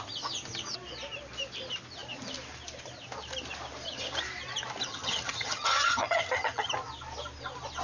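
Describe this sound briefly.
Young chicks cheeping, a steady stream of rapid high peeps.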